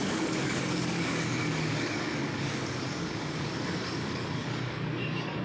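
Loud, steady rumble of a passing elevated light-rail train, with a low hum underneath.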